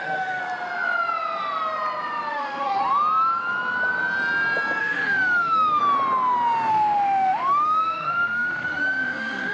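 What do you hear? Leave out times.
Fire engine wail siren rising and falling slowly and repeatedly.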